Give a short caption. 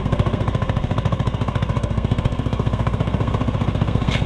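Lanz Bulldog tractor's single-cylinder two-stroke engine running steadily under load while pulling a two-furrow plough.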